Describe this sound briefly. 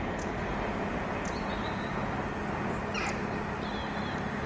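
A CrossCountry Voyager diesel unit running away into the distance, heard as a steady low engine hum. Several short, high bird chirps and trills come over it.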